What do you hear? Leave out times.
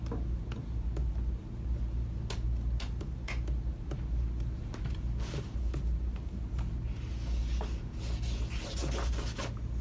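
Marker scribbling on poster paper.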